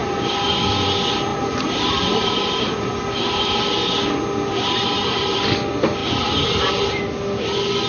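Large-format eco-solvent printer with Epson i3200 print heads printing tarpaulin. The head carriage sweeps back and forth, making a whirring pass about every one and a half seconds with a brief pause between passes. A steady motor whine runs underneath.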